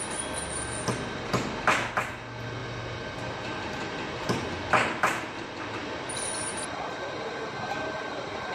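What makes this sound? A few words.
machinery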